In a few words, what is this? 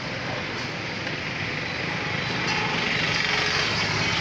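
traffic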